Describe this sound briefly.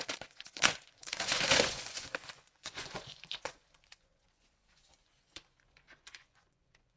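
Clear plastic stretch wrap being torn and peeled off a cardboard box, crinkling in irregular bursts of small crackles.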